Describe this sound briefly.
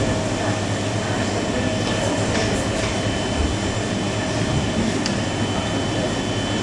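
A steady background hum and noise, with a few light, sharp clinks of metal spoons against glass sundae bowls, one with a brief high ring.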